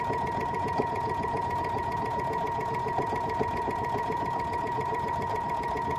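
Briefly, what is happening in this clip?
Domestic electric sewing machine running continuously at a steady speed, sewing rows of topstitching through a folded fleece flange, with a steady whine.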